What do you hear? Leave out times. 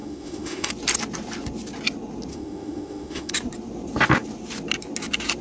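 Scattered small clicks and taps of diecast model-truck parts (plastic interior tub, plastic body shell, metal axles and chassis) being handled and set on a tabletop.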